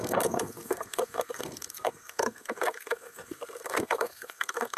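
Irregular light clicks, taps and rustles of a Caldwell chronograph being set up by hand, its metal rods and plastic sky screens pushed into place, with a louder pair of clicks about four seconds in.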